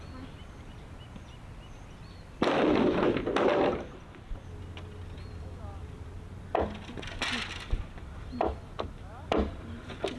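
A long bamboo pole dropped onto a pile of bamboo poles, a loud clatter lasting over a second about two seconds in. Later a machete strikes and hacks at the bamboo: one longer burst, then a run of short, sharp knocks near the end.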